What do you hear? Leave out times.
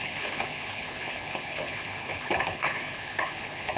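Mashed-potato filling being stirred in a hot oiled pan, over a faint steady sizzle.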